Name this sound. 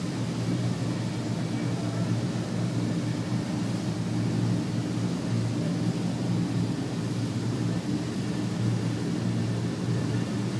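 rolling mill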